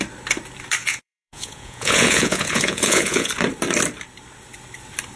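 Toy trams and buses clattering against each other and the clear plastic storage box as a hand rummages through them and pulls one out. A few scattered clicks at first, then dense clattering from about one and a half to three and a half seconds in, easing off near the end.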